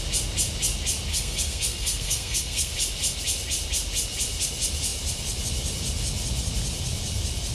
In the woods, Cicadas sound, Birdsong sound, The weather is very hot
Zoom H2n MS+XY
Hualien County, Taiwan, 27 August 2014